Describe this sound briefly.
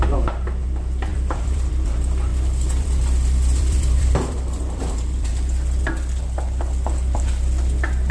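Egg sizzling in garlic butter in a non-stick frying pan while a wooden spoon stirs and scrambles it.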